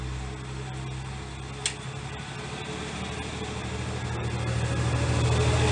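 Diesel railcar MRT304 moving off and passing close by, its diesel engine giving a steady low drone. Wheel and rail noise grows louder over the last couple of seconds as the car goes past.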